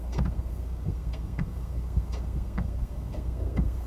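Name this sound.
mouse click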